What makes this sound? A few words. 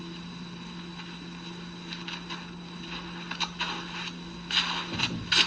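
snow crunching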